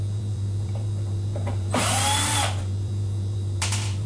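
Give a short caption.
Cordless drill-driver backing out the screws of the plastic bottom cover under an electric scooter's deck.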